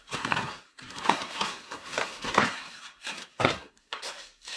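Irregular wooden knocks, clatters and scrapes as a piece of wood and hand tools are handled and set down on a workshop floor, about a dozen separate knocks.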